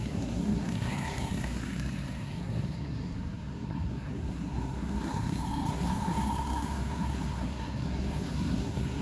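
Go-kart engines running on the track: a continuous engine drone, with one higher engine note standing out around the middle.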